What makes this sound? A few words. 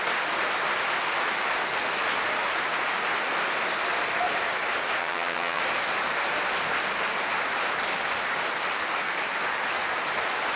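audience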